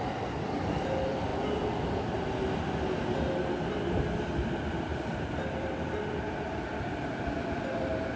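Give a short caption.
JR East E233-5000 series electric train pulling into an underground station platform: a loud, steady rumble of wheels and running gear, with short higher tones coming and going over it.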